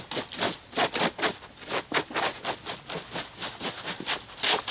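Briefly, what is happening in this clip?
Plastic fan-style leaf rake being dragged through dry, chopped-up leaves on grass in quick repeated strokes.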